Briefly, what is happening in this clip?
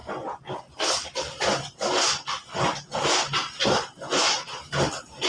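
Clothes being scrubbed by hand in a plastic basin of soapy water.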